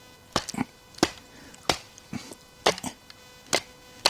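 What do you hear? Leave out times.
Wooden baton striking the spine of a full-convex camp knife (Work Tuff Gear Red Wolf), driving it down through a heavy, knotty log to split it.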